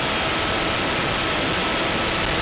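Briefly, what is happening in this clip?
Electric motor and propeller of a ParkZone Stryker F-27Q foam flying wing at steady full throttle, heard from a camera on board: a high, even whine at one pitch under a heavy rush of air over the microphone.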